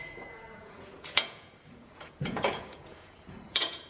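Metal tack fittings clinking: a sharp clink with a brief ringing tone at the start, another clink about a second and a half later, and a third near the end, with a duller rustle between them.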